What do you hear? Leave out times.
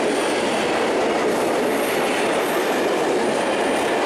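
Freight train of hopper wagons rolling past close by, a steady loud rumble of wheels on rails.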